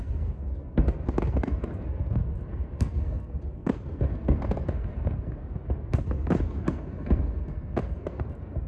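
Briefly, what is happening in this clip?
Fireworks display, with aerial shells bursting in quick, irregular succession: many sharp bangs over a continuous low rumble.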